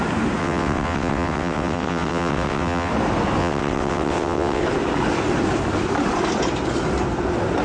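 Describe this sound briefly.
Steady, dense city traffic and road noise heard from a tricycle riding on downtown streets.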